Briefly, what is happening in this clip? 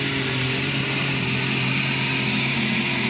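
Unlimited super stock pulling tractor's engine running flat out at a steady high pitch under load, with a hiss on top.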